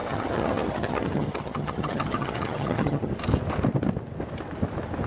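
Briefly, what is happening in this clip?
Strong wind of about 25 mph, gusting to 35 mph, buffeting the microphone aboard a small sailboat under sail: a steady rush of noise that swells and dips unevenly, broken by many short crackling knocks.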